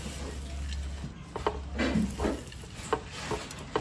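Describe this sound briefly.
Bare hands squeezing and tossing a heap of chopped fresh herbs on a plate.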